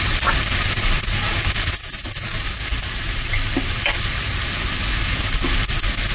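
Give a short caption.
Pancake batter frying in hot fat in a pan: a faint sizzle with a few scattered small pops and crackles.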